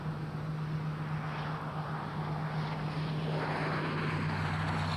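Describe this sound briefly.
Union Pacific SD70ACe diesel locomotive, the rear distributed-power unit of a freight train, moving away, its 16-cylinder two-stroke engine a steady pulsing drone.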